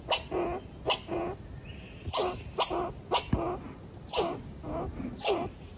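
Red squirrel giving a series of sharp barking alarm calls, about eight in all, spaced half a second to a second apart.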